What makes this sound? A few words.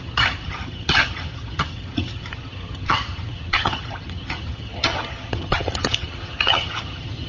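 hoe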